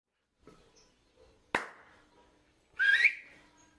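A sharp click about two seconds in, then near the end a short whistle that rises in pitch.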